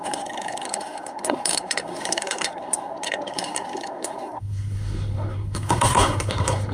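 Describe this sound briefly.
Small scattered clicks and taps of a screwdriver turning out the screws that hold a laptop-style heat-pipe cooler bracket to a metal frame.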